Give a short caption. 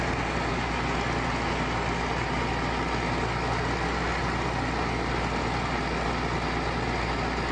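A 1996 International 4700 truck's DT466E 7.6-litre inline-six turbo diesel idling steadily.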